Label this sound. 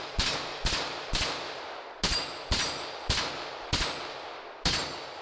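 gunshot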